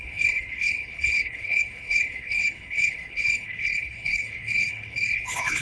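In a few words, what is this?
insect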